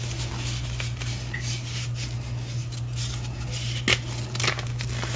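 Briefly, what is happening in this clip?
Reformed gym chalk being crumbled in the hands: soft crunching and crackling of powdery chalk.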